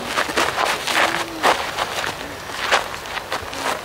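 Several people's feet shuffling and scraping on gritty dirt ground in quick, irregular steps.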